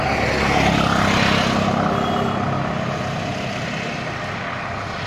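A motor vehicle passing close by: its noise swells about half a second in and then slowly fades, with a faint steady engine hum underneath.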